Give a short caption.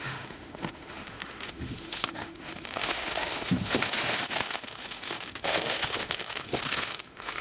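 Cadbury Dairy Milk chocolate bar wrappers crinkling and rustling as a pile of bars is handled, with many sharp crackles.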